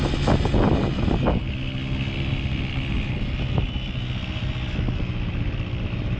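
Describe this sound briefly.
Quad bike (ATV) engine running steadily.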